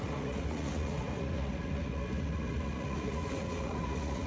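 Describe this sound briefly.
NS VIRM double-deck electric train rolling slowly along the track, growing steadily louder as it comes close and passes.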